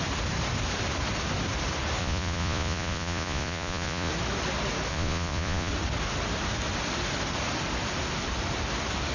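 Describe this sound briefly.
Niagara River rapids rushing to the brink of Niagara Falls: a loud, steady, even rush of water.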